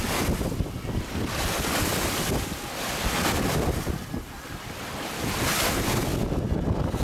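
Water rushing and splashing along the hull of a heeled sailing yacht under way, surging louder and softer every second or two, with wind buffeting the microphone.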